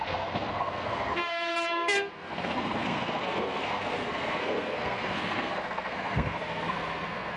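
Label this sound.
train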